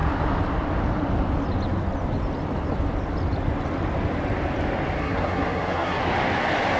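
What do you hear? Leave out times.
Boeing 787 jet airliner on final approach with its landing gear down, the whine and rumble of its twin turbofans growing louder as it comes in low.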